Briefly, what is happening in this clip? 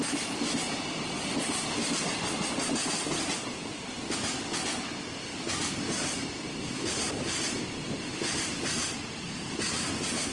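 A container freight train hauled by a JR Freight EF210 electric locomotive passes through a station without stopping.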